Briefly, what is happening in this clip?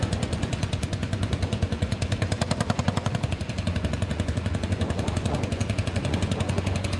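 Engine running steadily with a fast, even beat.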